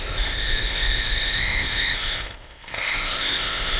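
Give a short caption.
HPI E-Firestorm Flux electric RC truck's brushless motor and drivetrain heard up close from a camera on the truck: a high whine rising and falling in bursts as the throttle is worked, with tyre and chassis noise.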